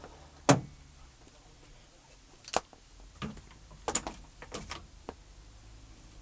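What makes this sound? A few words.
knocks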